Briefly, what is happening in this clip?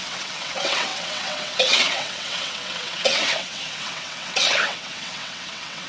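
Rice vermicelli stir-frying in a large wok: a steady sizzle.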